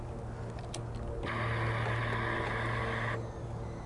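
A faint click about a second in, then the KTM 1290 Super Duke R's electric fuel pump whirring steadily for about two seconds as the ignition is switched on, priming before the engine is started.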